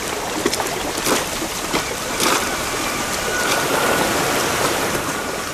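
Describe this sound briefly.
Sea water lapping and small waves washing around a drifting block of ice, a steady wash of water.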